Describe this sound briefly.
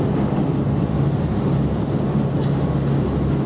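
Whale-watching boat's engines running steadily under way, a low, even drone heard from on board.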